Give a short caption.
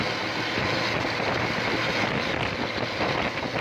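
Bus engines running at speed with road noise and a steady low drone, heard from an open window of a moving bus, with wind buffeting the microphone.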